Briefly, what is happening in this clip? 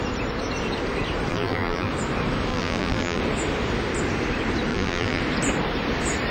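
Steady outdoor background rumble.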